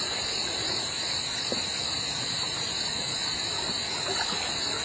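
Steady, unbroken high-pitched insect chorus, with a faint even hiss beneath it.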